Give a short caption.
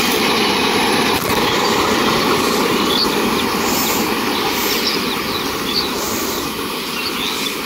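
Running noise of a departing express passenger train on the rails, fading steadily as it moves away.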